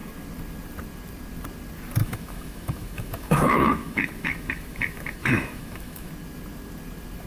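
A man coughing twice: one loud cough about three and a half seconds in and a shorter one about two seconds later. A few light computer keyboard key clicks fall between them.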